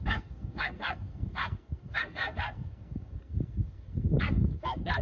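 Small dog barking: about ten sharp, high-pitched barks in quick groups, with a pause about two and a half seconds in.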